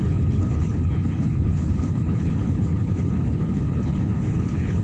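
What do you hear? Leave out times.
Steady low rumble inside an airliner cabin as the jet lands and rolls out along the runway: engine and rolling noise heard through the fuselage.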